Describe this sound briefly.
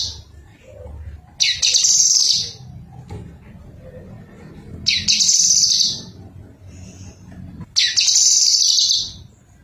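Cucak kinoi leafbird singing.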